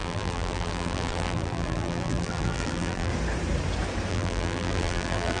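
City street traffic: a steady rumble of passing vehicles. The sound changes abruptly about a second in, and a low engine hum stands out briefly in the middle.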